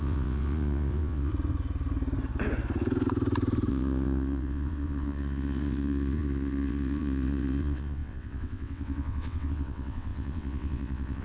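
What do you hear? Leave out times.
Dirt bike engine running on a trail ride, its pitch rising and falling with the throttle.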